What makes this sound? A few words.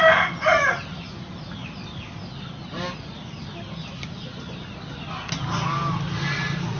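chicken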